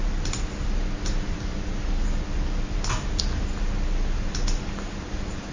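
Computer mouse clicking: about five short, sharp clicks at irregular spacing, some in quick pairs, over a faint steady low hum.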